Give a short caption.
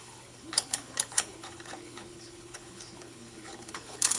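A few sharp clicks and ticks as small parts of a turntable's underside are handled while its drive belt is worked free.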